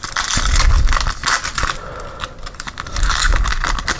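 2018/19 SP Authentic hockey card pack wrapper being torn open and crinkled by hand, in two bouts of crackling: the first about half a second in, the second around three seconds in.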